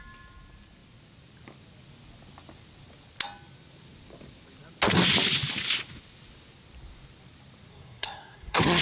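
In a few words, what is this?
rifle gunshot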